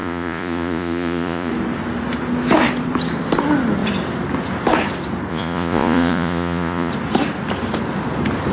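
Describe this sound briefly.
Tennis rally on an outdoor hard court.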